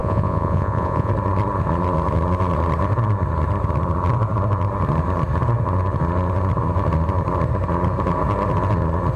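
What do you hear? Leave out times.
The 13-horsepower engine of a high-pressure drain jetter running steadily, driving water through the jetting hose fed into the drain line.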